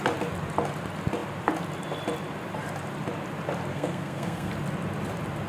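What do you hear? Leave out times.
A wooden spatula stirring chickpeas in thick masala gravy in a pan: wet stirring with scattered light taps against the pan, over a low steady hum.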